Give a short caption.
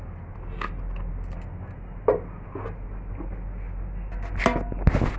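Kitchen handling sounds of a plastic bowl and utensils.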